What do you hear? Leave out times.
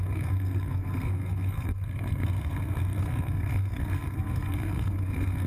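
Steady low rumble of wind and road vibration picked up through a seat-post-mounted GoPro Hero 2 on a moving bicycle, with a constant deep hum.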